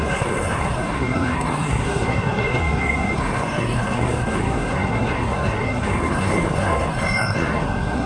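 Steady low rumble of a freight train rolling away after passing the crossing. Faint steady high tones sound over it, and one cuts off about seven and a half seconds in.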